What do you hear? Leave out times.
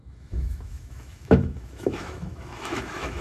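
A handheld power tool working plastic tire levers, run in four bursts.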